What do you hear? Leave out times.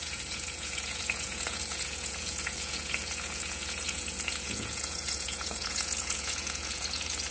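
Cumin, mustard seeds and green chillies sizzling in hot oil in a clay pot, a tempering (tadka) for dal.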